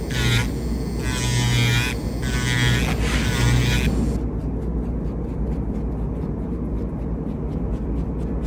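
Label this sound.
nail file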